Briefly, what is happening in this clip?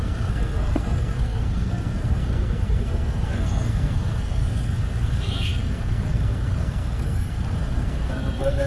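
Busy street ambience: a steady low rumble of road traffic with people talking in the background.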